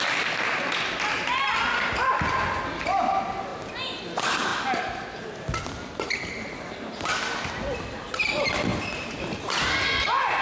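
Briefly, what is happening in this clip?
Badminton rally.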